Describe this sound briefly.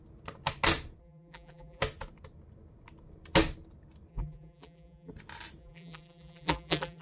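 Sharp plastic clicks and clacks of a computer keyboard being handled.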